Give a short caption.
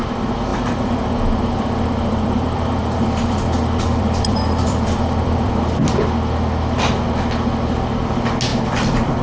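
Steady low room hum with a few scattered knocks and thumps.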